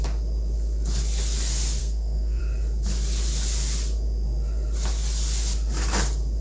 Sound effects > Objects / House appliances
Sweeping with a broom.